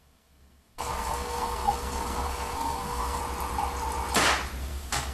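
Water streaming steadily from the Kelvin water dropper's nozzles into its cans, starting abruptly about a second in. About four seconds in, one short sharp crack stands out louder than the water, followed by a fainter click.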